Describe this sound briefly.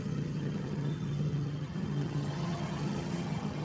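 City street traffic: cars and motorcycles passing with a steady low engine and tyre rumble.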